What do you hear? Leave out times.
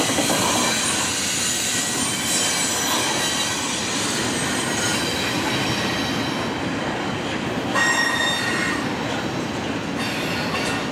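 Double-stack intermodal freight cars rolling past on steel wheels, a steady noise of wheels on rail with thin, high wheel squeals that come and go.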